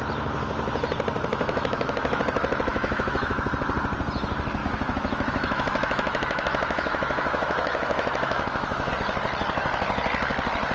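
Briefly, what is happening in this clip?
Bell 222 helicopter flying overhead, its two-bladed main rotor beating in a fast, even pulse over the turbine noise.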